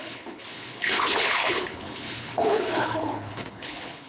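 Water poured from a glass into a metal pressure cooker: one short splashing rush about a second in, lasting under a second.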